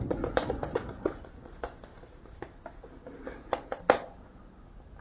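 Shaving brush working lather over the face: faint soft scratching of the bristles on the skin, with scattered light clicks and one sharper tick about four seconds in.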